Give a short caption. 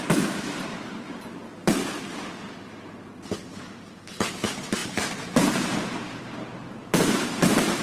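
Aerial firework shells bursting in a rapid barrage.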